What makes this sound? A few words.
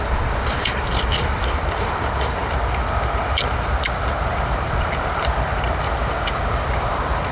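eating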